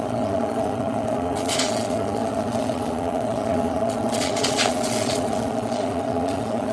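Steady low mechanical hum, with a few brief soft hissing swishes about one and a half seconds in and again between three and a half and four and a half seconds in.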